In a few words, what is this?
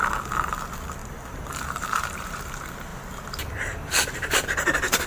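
pouring water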